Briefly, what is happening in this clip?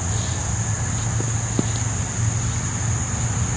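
Steady, high-pitched chorus of insects, unbroken throughout, over a low rumble.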